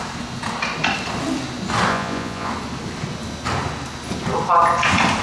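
Hoofbeats of a horse moving over soft dirt arena footing, coming as faint, irregular thuds. A voice is heard briefly near the end.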